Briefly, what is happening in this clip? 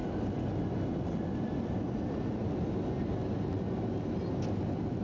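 Boeing 737 cabin noise during the takeoff roll, heard from a window seat over the wing: a loud, steady jet-engine and runway rumble with no let-up.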